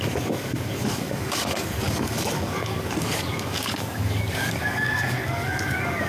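A rooster crowing once, a long call from about four and a half seconds in, over scattered knocks and clatter of pots and utensils being handled.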